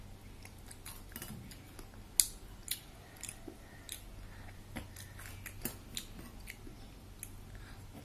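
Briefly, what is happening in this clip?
A metal spoon clinking and scraping in a small ceramic bowl, with a child chewing.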